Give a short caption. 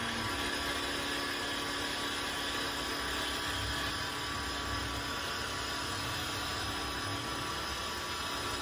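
CNC wood lathe with double-sided cutters running, spinning a wooden blank while the cutters shave it; a steady machine whine over a continuous hiss.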